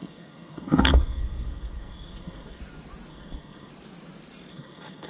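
Steady high-pitched chirring of summer insects, with a brief loud thump about a second in.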